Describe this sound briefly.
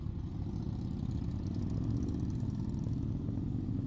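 A steady stream of motorcycles, a mix of cruisers and sport bikes, riding past one after another. Their engines rev up as each pulls away, so rising pitches overlap on a constant rumble.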